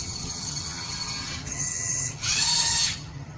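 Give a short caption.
LEGO Mindstorms EV3 robot's servo motors whirring in several short runs as the machine moves and handles the spinners, with a few sharp clicks between runs.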